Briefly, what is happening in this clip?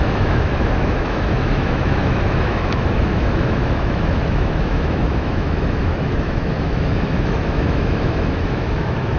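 Suzuki Gixxer 250's single-cylinder engine running on the road, heard through heavy wind and road rush.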